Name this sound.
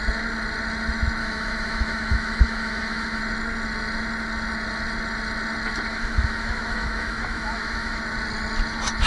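vehicle engine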